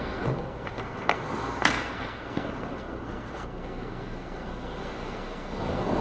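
Ice hockey play on an indoor rink: skates scraping the ice and a few sharp clacks of sticks and puck, the loudest about one and a half seconds in, over a low steady hum.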